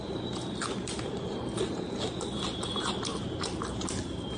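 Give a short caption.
Close-up chewing of a mouthful of chicken biryani, wet mouth sounds with scattered small crunches and clicks.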